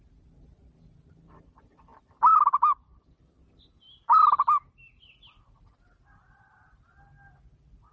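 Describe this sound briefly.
Doves calling.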